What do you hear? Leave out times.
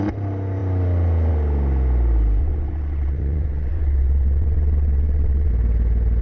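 Alfa Romeo Giulia Quadrifoglio's twin-turbo V6 exhaust heard close up while driving.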